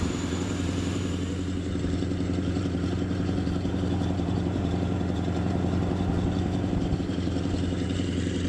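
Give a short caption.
Scania V8 truck engine running at a steady cruise through a loud open-pipe exhaust, a deep even drone with no change in pitch, heard from a car driving alongside.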